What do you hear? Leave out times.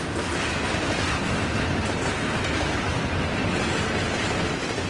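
Double-stack intermodal container cars rolling past.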